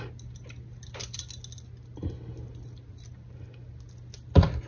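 Metal bangle bracelets clinking and jingling faintly as they are worked onto a wrist, in scattered small clicks, with a soft thump about four and a half seconds in.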